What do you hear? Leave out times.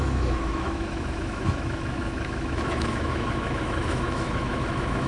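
Steady low rumble of an idling vehicle, with a faint steady tone above it and a few short clicks.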